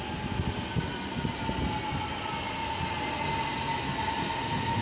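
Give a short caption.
CSR Zhuzhou AMY electric train pulling into the station and slowing to a stop: a rumble of wheels on rail, with a motor whine of several tones that slowly falls in pitch as the train slows.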